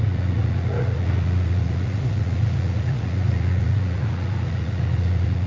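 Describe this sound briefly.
A steady low engine hum, like a motor vehicle idling, with faint voices in the background.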